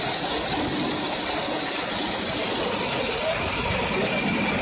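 Motorcycle engine running steadily as the bike rides along a railway track, with a steady hiss over it.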